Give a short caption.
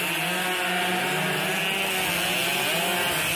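Several two-stroke underbone race motorcycles running hard, their engine notes climbing and dropping with throttle and gear changes as they pass.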